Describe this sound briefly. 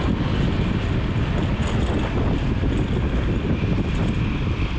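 Riding a motorcycle through city traffic: a steady rush of engine, wind and road noise.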